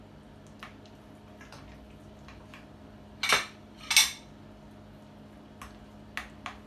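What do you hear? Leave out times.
Metal serving utensil clinking and scraping against a glass baking dish and a plate as a portion of lasagna is cut and lifted out: scattered clinks.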